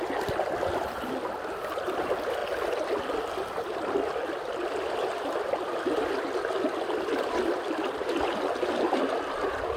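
Kenai River water flowing steadily around a drifting boat: an even, rushing and gurgling noise with no single event standing out.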